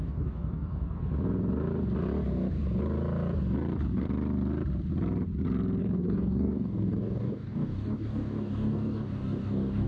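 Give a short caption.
Can-Am ATV engine running steadily.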